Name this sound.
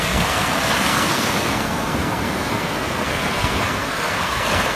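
sea waves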